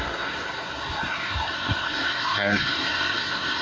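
Three-phase induction motor, started through a soft starter, running with a steady hum made of several even tones.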